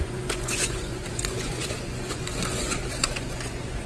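Plastic food packaging crinkling and clicking as frozen packages are handled in a chest freezer, a few short crackles scattered over a steady low hum.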